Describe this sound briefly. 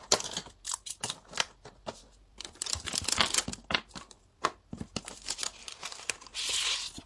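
Paper and card rustling in irregular bursts of handling noise, as hands handle photo cards and open a folded paper envelope.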